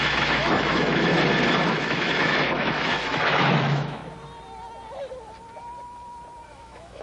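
A loud, even, noisy din for about four seconds that cuts off abruptly, followed by faint voices in the background.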